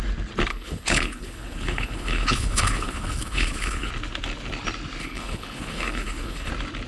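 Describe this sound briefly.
Mountain bike ridden along a dirt singletrack: tyres rolling over the dirt and the bike rattling and knocking over roots and bumps, with a steady wind rumble on the microphone.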